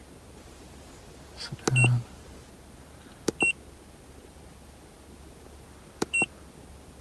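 Handheld MB II scan tool beeping briefly as its keys are pressed, three times: about one and a half seconds in, near the middle, and near the end. Each short beep comes with a small click of the button.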